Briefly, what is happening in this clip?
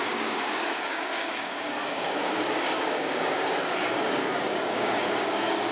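A field of IMCA stock cars racing on a dirt oval, their V8 engines running hard in a dense, continuous roar.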